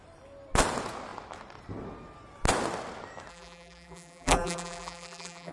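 Three loud firecracker bangs, a little under two seconds apart, each echoing and dying away over about a second.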